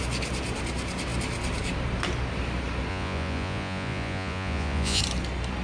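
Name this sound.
brush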